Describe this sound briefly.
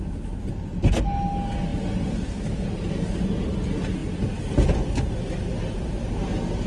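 Car idling, heard from inside the cabin as a steady low rumble, broken by several clunks and thumps as the car doors open and shut.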